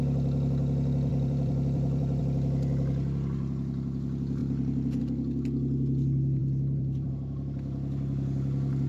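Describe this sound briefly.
Isuzu V6 engine idling with its exhaust cut off just behind the manifolds, so it runs with no muffler or pipes.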